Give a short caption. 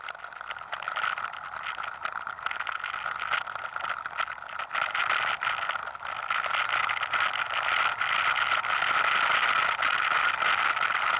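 ATV engine running steadily while riding a dirt trail.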